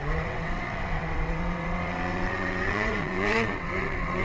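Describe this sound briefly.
A vehicle engine running on a ride, its pitch rising and falling again and again over a steady low rumble.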